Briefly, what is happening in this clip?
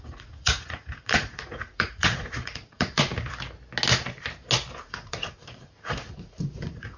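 Punched paper pages being pressed onto the plastic discs of a disc-bound Happy Planner, giving irregular sharp clicks and snaps with paper rustling. The pages are hard to get in.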